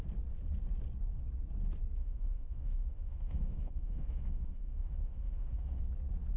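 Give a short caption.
Suzuki Jimny driving along a rough off-road lane.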